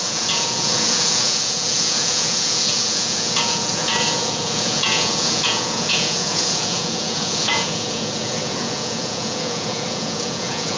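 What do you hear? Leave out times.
Sliced onions sizzling in hot oil in a wok, with a metal spatula clinking and scraping against the pan as they are stir-fried.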